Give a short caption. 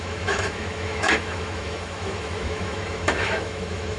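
Tailor's scissors cutting through cotton shirt fabric: a run of short, scratchy snips at an uneven pace.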